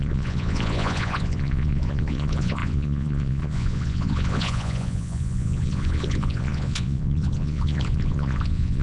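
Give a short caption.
Wind and water noise aboard a fishing boat on choppy open water.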